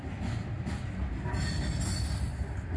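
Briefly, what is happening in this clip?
Freight train of gondolas and boxcars rolling past close by: a steady low rumble of steel wheels on rail.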